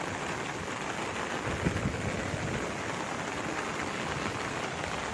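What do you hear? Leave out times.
Steady rushing noise of a fast brown flood torrent surging past an eroded road edge.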